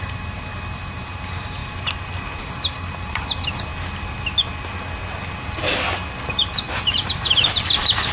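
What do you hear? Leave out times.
A brood of Buff Orpington and bantam chicks, about three days old, peeping.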